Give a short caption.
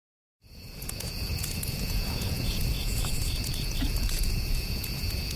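Night insect chorus of crickets: steady high trilling with a rapid pulsed chirp in between, over a low rumble and a few faint clicks.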